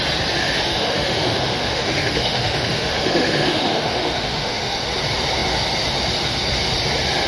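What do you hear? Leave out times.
Class 66 diesel freight locomotive.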